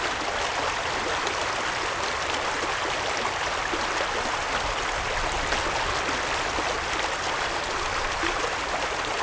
台東市東海濕地公園 - The sound of water
The sound of water, Zoom H6 M/S, Rode NT4